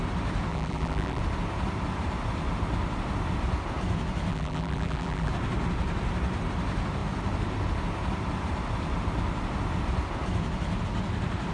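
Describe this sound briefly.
Steady rumbling noise of vehicles in motion, even throughout with no distinct beats.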